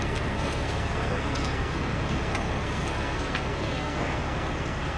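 A running engine with a steady low rumble, accompanied by a faint steady high tone and a few light clicks.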